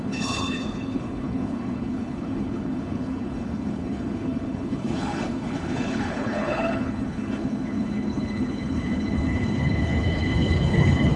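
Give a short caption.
Stadler Citylink tram-train running on tram tracks.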